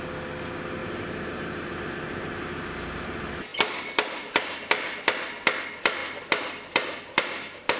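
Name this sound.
spring compressor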